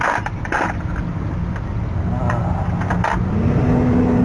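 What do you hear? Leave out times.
Scattered metallic clinks and scrapes of a socket and ratchet working on a bolt under a Jeep.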